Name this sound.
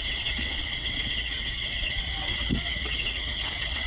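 rooster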